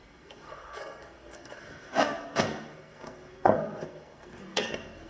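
Four short scraping knocks, the first two close together, the last two about a second apart, as of something hard being rubbed and bumped.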